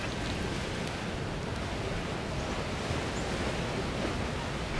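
Steady rushing noise of wind on the microphone, unsteady in the lowest range, with a brief louder burst near the end.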